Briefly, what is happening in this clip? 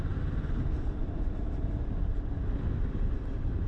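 Motorcycle engine running as the bike is ridden along.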